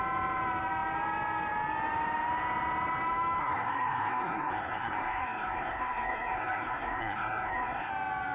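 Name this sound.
drone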